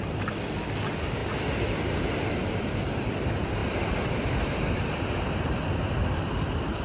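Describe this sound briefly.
Steady wind on the microphone over the wash of sea water against the rock jetty.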